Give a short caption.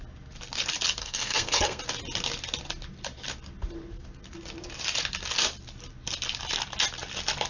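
Plastic trading-card pack wrappers being torn open and crumpled by hand, crinkling in several bursts with short pauses between.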